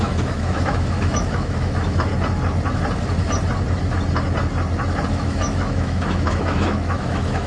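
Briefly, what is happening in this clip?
Heavy diesel-engine running sound of radio-controlled construction models, steady with a fast, even knocking beat.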